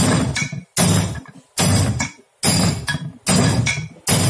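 Hammer blows on the crankshaft bearing seat of an aluminium motorcycle crankcase, about one a second, each a sharp metallic knock that rings out briefly.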